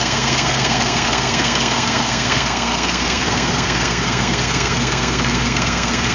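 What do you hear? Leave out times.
A 1991 Sampo-Rosenlew 130 combine harvester's diesel engine and threshing gear running steadily under load as it cuts standing barley: a continuous, even mechanical drone.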